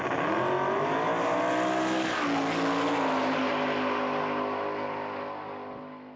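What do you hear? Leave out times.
Race car engine at high revs.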